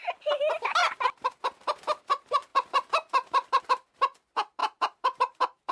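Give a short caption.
Hen clucking: a few irregular calls.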